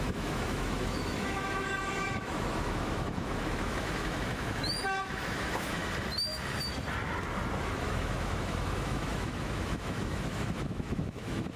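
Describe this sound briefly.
Steady loud vehicle and traffic rumble.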